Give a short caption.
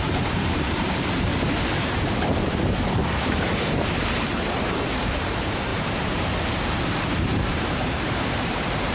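EF2 tornado's winds rushing past the house in a loud, steady rush, buffeting the phone's microphone.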